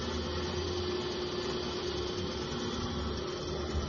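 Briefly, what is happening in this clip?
Electric drive motor and gearbox of a Bode 80-ton welding rotator switched on from its pendant control: a click.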